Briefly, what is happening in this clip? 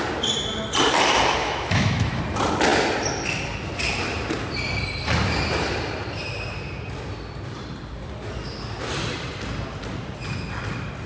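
Squash rally.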